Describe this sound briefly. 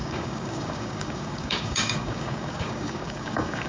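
Fish broth simmering in a pan: a steady bubbling hiss with scattered short pops and clicks.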